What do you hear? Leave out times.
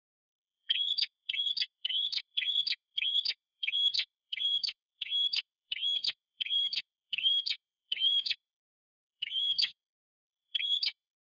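Prinia (prenjak) calling.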